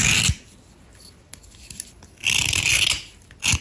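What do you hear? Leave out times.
Knife blade scraping a dry, crumbly white bar, shaving off flakes.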